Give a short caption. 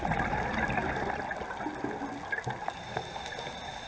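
Scuba diver breathing through a regulator underwater.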